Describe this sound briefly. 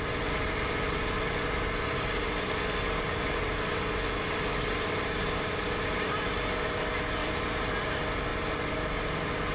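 Motorboat engine running steadily while the boat is under way, with wind and water noise.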